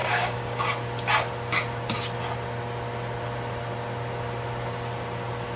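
Spatula scraping and stirring chopped kimchi and vegetables around a frying pan, about five short strokes in the first two seconds, then a steady low hum.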